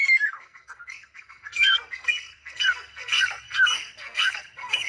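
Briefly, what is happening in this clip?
Grey francolin calling.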